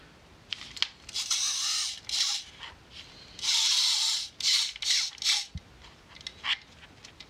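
Hands turning and rubbing a Ricoh Auto Half camera's metal body: several short scraping rustles, with a couple of small clicks as its controls are pressed.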